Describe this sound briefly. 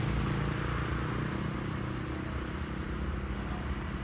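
State Railway of Thailand QSY-class diesel-electric locomotive running as it approaches from a distance: a steady low engine rumble.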